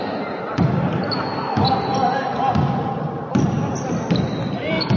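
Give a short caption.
Basketball dribbled on a wooden gym court, sharp repeated bounces with short high sneaker squeaks, and players' and spectators' voices echoing in the hall.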